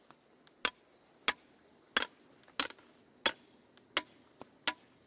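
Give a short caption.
A hand tool striking something hard over and over.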